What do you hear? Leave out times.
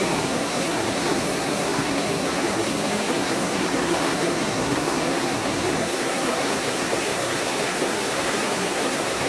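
Waterfall pouring over a rock face, a loud, steady rush of falling water.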